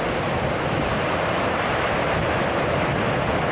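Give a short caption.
Ocean surf.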